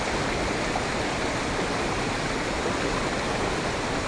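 Steady rushing of a swollen, muddy river in flood.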